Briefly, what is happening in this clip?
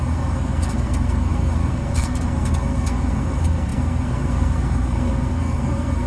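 Steady low hum, unchanging throughout, with faint scattered crackles on top.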